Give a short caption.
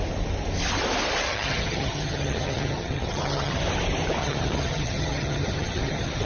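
Small waves lapping at the shore of a calm sea.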